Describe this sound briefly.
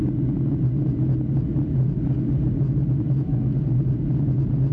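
Boeing 757-300 cabin noise heard from a window seat over the wing during descent: a loud, steady low drone of engines and airflow.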